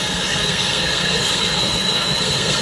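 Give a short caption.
Airbus H145 D3 rescue helicopter's twin turboshaft engines running on the ground, a turbine whine with several tones rising in pitch as the engines spool up. The sound grows slowly louder.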